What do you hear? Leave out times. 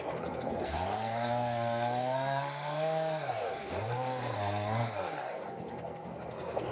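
Two-stroke chainsaw running at high revs while crosscutting birch logs.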